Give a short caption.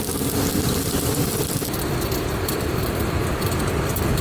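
Dumplings frying in oil in a small frying pan over a canister gas stove: a loud steady sizzle with scattered crackles.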